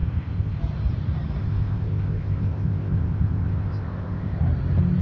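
Steady low outdoor rumble with no distinct event.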